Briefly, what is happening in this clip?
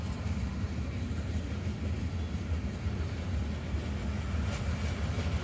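Freight cars of a CSX mixed freight train rolling past.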